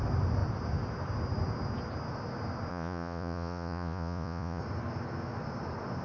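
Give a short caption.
Steady high insect chorus over a low rumble.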